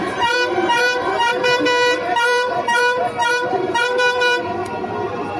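A horn honking in a quick series of about seven short blasts, all on one pitch, over crowd noise.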